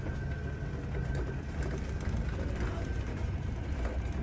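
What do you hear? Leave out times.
City bus heard from inside the cabin while it drives: steady engine and road rumble with a drivetrain whine.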